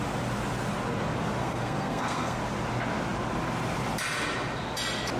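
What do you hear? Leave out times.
Plate-loaded 45-degree leg press in use: a few sharp metallic clanks.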